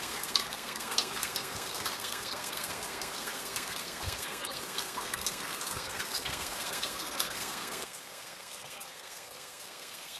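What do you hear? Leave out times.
Steady rain falling, with close drips and splashes.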